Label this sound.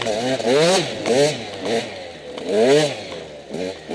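motorcycle engine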